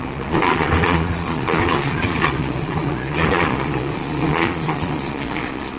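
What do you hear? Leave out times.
Hitachi EX200 excavator's diesel engine running steadily while the machine works.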